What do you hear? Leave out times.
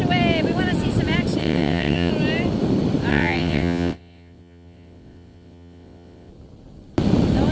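Engine and pusher propeller of a weight-shift microlight trike running steadily in cruise flight, loud and constant.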